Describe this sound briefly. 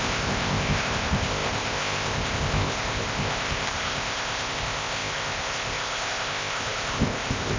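Steady rain falling on a wet street, with a heavy low rumble.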